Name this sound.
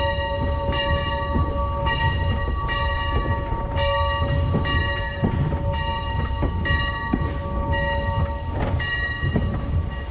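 locomotive bell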